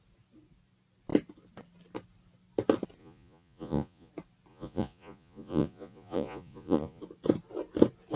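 Repeated sharp stabs of a blade into a leather Australian rules football, about two a second, coming quicker toward the end.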